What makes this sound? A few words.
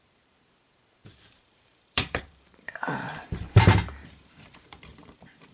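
hammer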